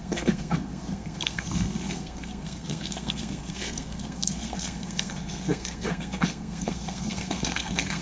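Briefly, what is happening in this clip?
Two Welsh corgis licking and chewing food from a person's fingers.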